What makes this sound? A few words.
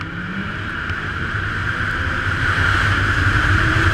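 snowmobile engine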